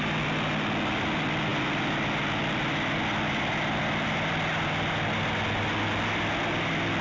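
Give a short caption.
Monster truck engines running very loud as the trucks drive off one after another, the engine pitch rising and falling.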